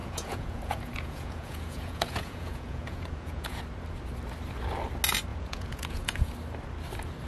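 A thick handmade paper journal being handled, laid down and opened: paper pages and tags rustling with scattered light clicks and taps, one sharper knock about five seconds in, over a low steady hum.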